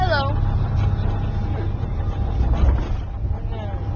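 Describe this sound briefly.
A motor coach heard from inside its cabin while driving, with a steady low rumble of engine and road. Indistinct passenger voices run over it.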